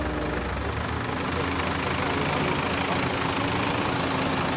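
Unimog 404 S trial truck's engine running steadily as the truck crawls slowly over rocks, its pitch shifting slightly about a second in.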